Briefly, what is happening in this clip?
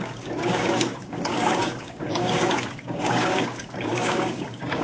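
Hotpoint HTW240ASKWS top-load washer agitating.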